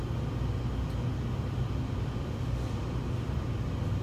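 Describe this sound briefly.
Commercial kitchen machinery running: a steady low rumble with a faint thin whine above it.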